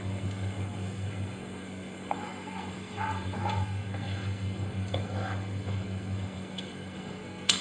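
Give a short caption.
A spatula knocking and scraping against a nonstick kadai while whole spices are stirred in hot oil.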